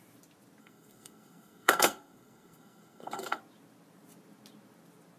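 Adhesive tape pulled off its roll and torn for taping paper sheets together: a short, sharp, loud rip about one and a half seconds in, then a softer rasping pull about a second later.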